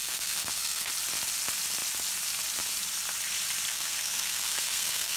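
Skin-on chicken thighs sizzling skin side down in hot coconut oil in a skillet: a steady hiss with scattered sharp pops of spattering fat.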